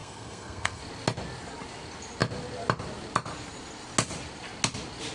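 Heavy cleaver chopping goat meat on a wooden log chopping block: about eight sharp chops at uneven intervals.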